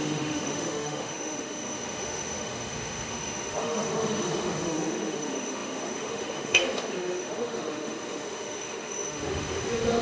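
Steady hum of dairy processing machinery, such as cheese-vat drives and pumps, with a constant high whine. A single sharp metallic clink sounds about six and a half seconds in.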